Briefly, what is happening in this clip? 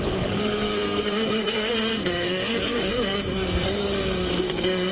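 Two-stroke racing kart engine heard on board at speed, revs climbing in long rising glides along the straights and dropping back into each corner, over and over.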